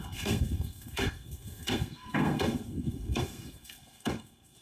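Sharp knocks repeating at a steady pace, about one every three-quarters of a second, over a low rumble that fades out about four seconds in.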